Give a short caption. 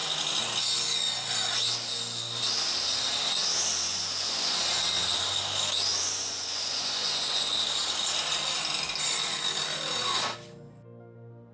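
Planet Power EC4 4-inch (110 mm) electric cutter machine with a diamond marble-cutting blade, run against a wooden plank.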